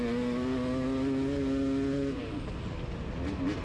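500cc single-cylinder two-stroke dirt bike engine (a YZ500 conversion) pulling hard at high revs, its pitch creeping up. About two seconds in the throttle closes and the engine note drops away, wavering at lower revs.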